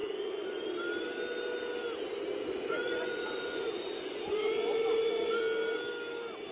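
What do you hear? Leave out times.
Football crowd in the stands singing a chant together in long held notes, one pitch stepping to the next over the stadium's steady noise.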